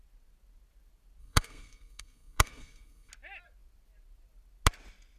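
Three rifle shots, the first two about a second apart and the third about two seconds later.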